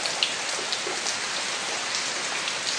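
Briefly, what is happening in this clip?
Steady heavy rain, with many single drops striking leaves close by.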